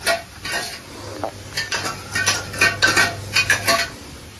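Steel kitchen utensils clinking and scraping: a spoon knocking against a small steel bowl and the pan as ingredients are tipped in and stirred, in irregular short clinks.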